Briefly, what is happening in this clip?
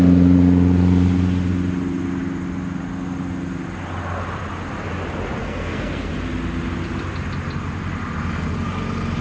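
Road traffic.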